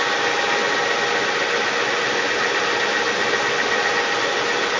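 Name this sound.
milling machine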